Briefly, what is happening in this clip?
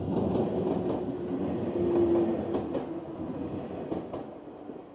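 A JR West 221 series six-car electric train passing, its wheels clacking over the rail joints.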